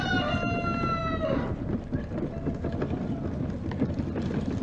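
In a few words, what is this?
rooster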